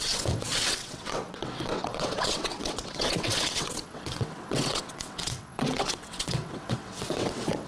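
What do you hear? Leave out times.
Trading-card boxes and foil packs being handled and torn open by hand: irregular crinkling, crackling and ripping of wrapper and packaging.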